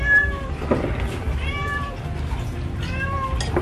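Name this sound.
cat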